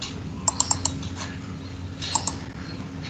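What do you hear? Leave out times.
Scattered computer keyboard and mouse clicks: a few single ones.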